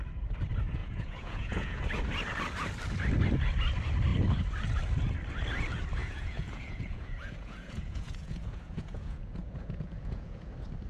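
Wind buffeting the microphone, with the hissing crunch of an Axial RYFT RC crawler's Pro-Line Black Mamba tires churning through sand, loudest from about one and a half to six and a half seconds in.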